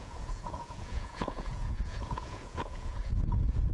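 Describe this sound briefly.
Wind buffeting the microphone in gusts, with irregular crunching steps and knocks from moving through snow and dry grass.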